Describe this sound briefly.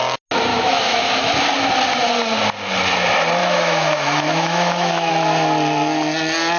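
Rally car engines revving hard through sliding hairpin turns, their pitch rising and falling with the throttle, with some tyre squeal.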